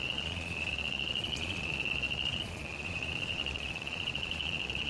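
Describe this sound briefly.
Frogs calling in a chorus: a steady run of short, slightly rising trills, one after another with hardly a gap.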